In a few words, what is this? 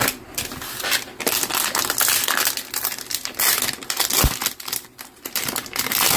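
card pack wrapper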